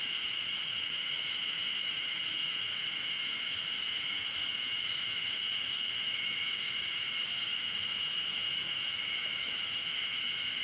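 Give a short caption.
Steady, high-pitched chorus of insects in a forest, holding one unchanging pitch throughout.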